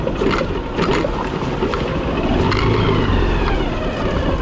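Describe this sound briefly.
Motorcycle running at low speed over a rough, rocky dirt track, with a few sharp knocks as the wheels hit stones.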